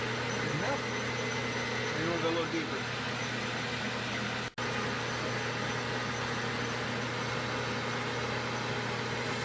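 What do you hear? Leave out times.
Metal lathe running steadily with an even motor hum while its cutting tool turns a recess into the face of a spinning metal workpiece.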